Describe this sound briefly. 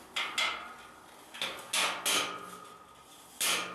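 Rubber mallet knocking the steel beam of a boltless metal shelving unit into the slots of the upright, in several bursts of quick strikes.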